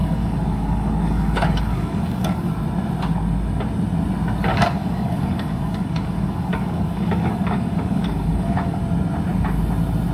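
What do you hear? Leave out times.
JCB backhoe loader's diesel engine running steadily while the rear backhoe arm and bucket work the soil, with a few sharp knocks from the machine.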